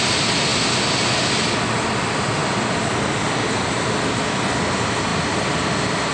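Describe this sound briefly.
Automatic biscuit plant machinery running: a loud, steady mechanical drone from the moulding machine and dough-sheet conveyor.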